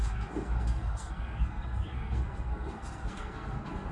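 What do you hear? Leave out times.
Hands working a licence-plate light housing and plastic trim clips in the underside of a car's trunk lid: scattered small clicks and light knocks.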